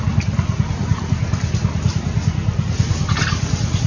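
A small engine idling steadily, a low rapid putter, with a brief rustle about three seconds in.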